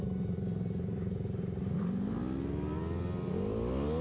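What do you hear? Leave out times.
ATV engine running under way, its pitch holding steady for stretches and rising and falling with the throttle.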